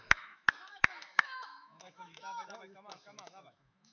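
Table tennis rally: the ball clicking sharply off the paddles and table in an even rhythm, nearly three hits a second, stopping about one and a half seconds in. Voices follow.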